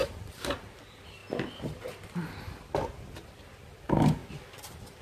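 Handling knocks as a banana-leaf krathong and a pedestal tray (phan) are moved and set down on a wooden table: a few scattered taps, a sharp click about three seconds in, and a louder thump just after four seconds.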